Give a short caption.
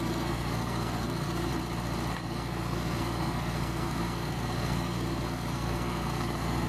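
Vermeer 630 stump grinder's engine running at a steady, even speed.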